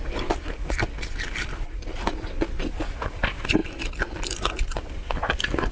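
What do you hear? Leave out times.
Close-miked eating sounds: a silicone spatula scraping chili peanut sauce across a plate, with dense wet clicks and crackles of chewing and mouth sounds throughout, over a steady low hum.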